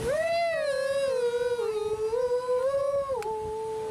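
A voice singing one long, high held note that swoops up at the start, wavers, and steps down slightly about three and a half seconds in, still held.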